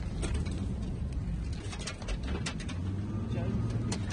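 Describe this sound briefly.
Fire truck engine heard from inside the cab.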